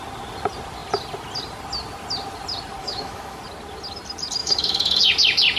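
A small bird sings a run of high, down-slurred notes, two or three a second, then a faster and louder run near the end. Two short knocks sound about a second in.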